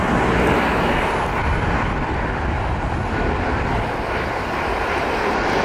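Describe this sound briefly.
Boeing 787-9 Dreamliner on final approach, its GE GEnx-1B turbofans giving a steady jet rumble and whine.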